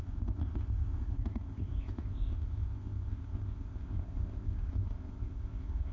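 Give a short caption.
Bicycle riding over brick paving: a steady low rumble of tyres on the bricks and wind on the microphone, with scattered small rattles and clicks.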